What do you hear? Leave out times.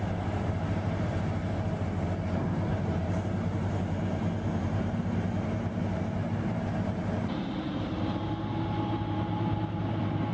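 A snow plow truck forcing its blade through deep drifted snow, its engine and the rushing of pushed snow making a rough, noisy roar.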